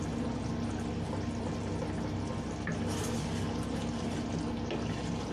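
Thick fish curry (meen kuzhambu) bubbling at a boil in an uncovered earthenware pot, over a steady low hum, with a few faint clicks.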